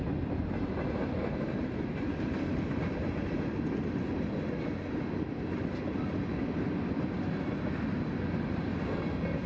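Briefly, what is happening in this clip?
Freight train of covered hoppers and tank cars rolling steadily through a grade crossing.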